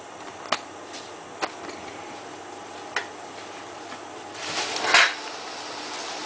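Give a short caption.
Samsung WF8804RPA washing machine starting its cycle.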